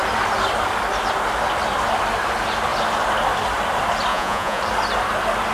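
Scattered faint, short bird chirps over a steady outdoor background noise.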